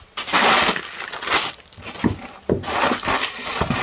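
Plastic air-cushion packing crinkling and rustling in irregular bursts as it is handled and pulled out of a cardboard shipping box, with a couple of light knocks in the middle.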